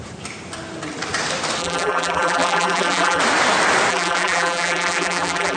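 Audience applauding, swelling about one and a half seconds in and fading away near the end.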